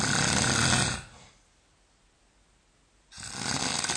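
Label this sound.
snoring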